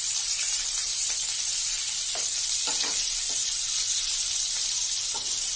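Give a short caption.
Stuffed bitter gourd halves sizzling in mustard oil in a kadai, with occasional light clicks of a wooden spatula turning the pieces over.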